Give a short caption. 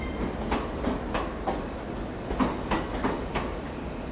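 A TransPennine Express Hitachi Class 802 train running slowly out over curved pointwork, its wheels clacking over the crossings in irregular clicks above a low rumble.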